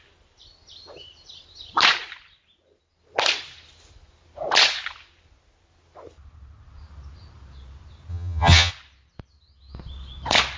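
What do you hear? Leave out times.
Test cracks from a newly made 9-foot leather bullwhip.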